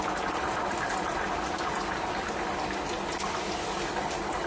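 Pot of paella (rice in stock, wine and tomato sauce) boiling hard on the stove: a steady bubbling with many small pops of bursting bubbles, easing slightly as the heat is turned down to a simmer.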